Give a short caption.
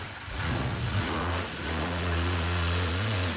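Jaguar E-Type's twin-cam straight-six engine with triple SU carburettors starting.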